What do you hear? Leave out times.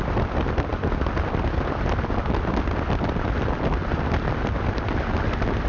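Steady, loud wind buffeting the microphone on a Suzuki Bandit motorcycle ridden at about 100–110 km/h, with the bike's running and road noise underneath.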